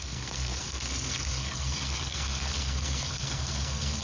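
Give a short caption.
Pork slices sizzling on aluminium foil on a gas grill, with a few sharp clicks and scrapes of metal tongs turning them.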